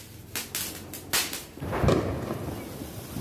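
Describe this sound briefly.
Firecrackers going off in a quick, irregular series of sharp bangs and crackles.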